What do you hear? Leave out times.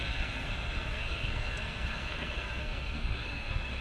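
Timberjack log skidder's diesel engine running steadily under load as it drags a large log across soft ground.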